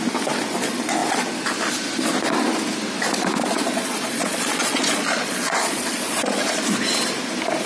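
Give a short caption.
Cardboard box flaps and a cardboard packing insert rustling and scraping as they are handled and pulled apart, with irregular small knocks and taps.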